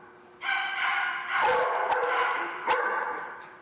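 Dogs barking and yipping during rough play-wrestling: about four sharp barks, the first about half a second in, each with a slowly fading tail.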